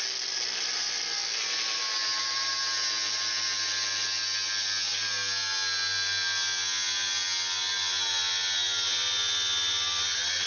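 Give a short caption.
Angle grinder with a cutting disc cutting lengthwise along the bottom of a steel tractor-trailer drawbar.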